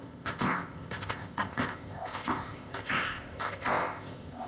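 Chef's knife chopping sliced bitter melon on a wooden cutting board: about seven sharp, uneven knocks of the blade striking the board.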